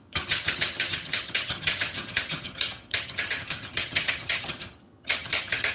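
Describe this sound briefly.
Speed typing on a 1900 Densmore No. 4 typewriter.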